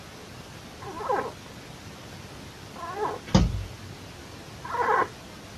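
Syrian hamster squeaking in its sleep: three short, faint squeaks about two seconds apart, with a sharp click just before the third. The owner wonders whether it is only dreaming; a vet listened to its chest and found it okay.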